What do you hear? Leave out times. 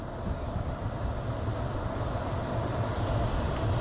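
Newly installed ECM blower motor starting up and spinning its squirrel-cage blower wheel, the hum and rush of air rising steadily as the motor ramps up to speed.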